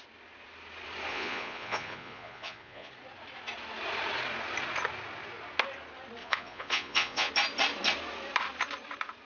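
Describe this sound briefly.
A pink abrasive wheel on a tool-post grinder grinds a hardened steel tap that turns in the lathe chuck. It makes a loud, steady grinding noise with a wavering whine, broken off sharply several times.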